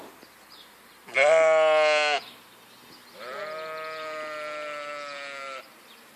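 Adult sheep bleating twice: a short loud bleat about a second in, then a longer, quieter bleat held for about two and a half seconds.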